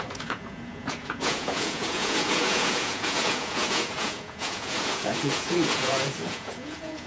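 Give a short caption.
Bundle of dried leafy herb branches rustling and crackling close to the microphone as it is handled.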